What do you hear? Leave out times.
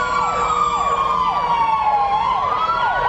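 Several fire truck sirens wailing at once, their pitches rising and falling out of step.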